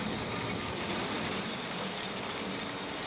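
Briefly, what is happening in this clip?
Lisbon street tram running on its rails, heard from on board as a steady rolling rumble and rattle.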